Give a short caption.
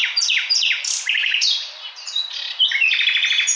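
Nightingale singing: a run of varied phrases of rapid repeated notes, trills and whistles, separated by short pauses.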